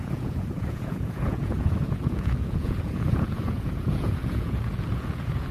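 Wind rumbling and buffeting on the microphone aboard a schooner under sail, swelling slightly midway, with a fainter rushing hiss above it.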